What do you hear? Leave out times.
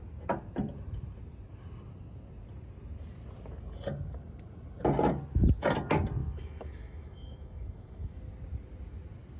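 Scattered knocks and clunks of hands handling parts and moving about the loader pivot.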